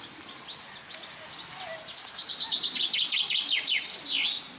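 A songbird singing one phrase of quick, falling high notes that speeds up and ends in a flourish, starting about one and a half seconds in.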